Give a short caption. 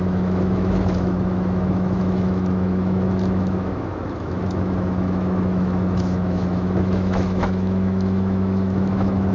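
Vehicle engine pulling up a steep mountain road.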